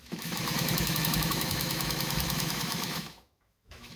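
New Home SKY sewing machine running at speed, its needle stitching rapidly through thick split leather for about three seconds, then stopping.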